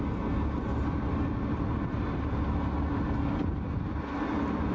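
Steady low engine rumble with a constant hum on the car deck of a road ferry, as vehicles start coming aboard.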